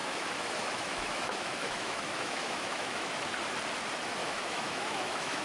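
Shallow river rapids rushing steadily over and between boulders, a close, even rush of water. A single sharp click about one and a half seconds in.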